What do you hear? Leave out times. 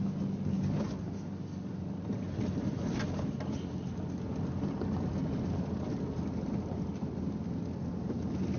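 1999 Subaru Outback's flat-four engine running steadily while the car drives over a rough dirt road, heard from inside the cabin, with road and tyre noise underneath.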